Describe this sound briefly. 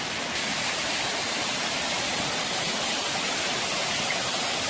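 Small garden waterfalls spilling over rock ledges into a pool: a steady rush of falling, splashing water.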